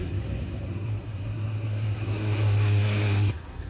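A motor vehicle's engine running close by with a steady low hum that grows louder, then cuts off suddenly near the end.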